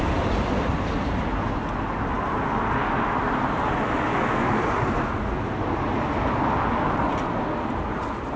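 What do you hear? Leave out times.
Cars passing along a town street.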